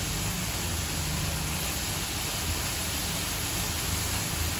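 Yogurt-marinated chicken strips sizzling in a nonstick frying pan, a steady even hiss. The marinade's liquid is being cooked off until the chicken is dry.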